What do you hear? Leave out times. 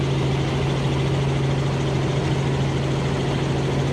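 Helicopter in cruise flight heard from inside the cabin: a loud, steady drone of rotor and engine with a strong low hum.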